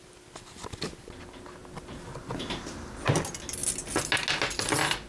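Light metallic clinks and rattles of hand tools and engine parts being handled, scattered at first and busier from about halfway through.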